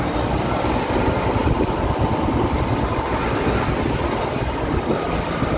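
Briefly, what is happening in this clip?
Steady road noise from riding through town traffic: a continuous low rumble of engines and tyres, with auto-rickshaws running just ahead.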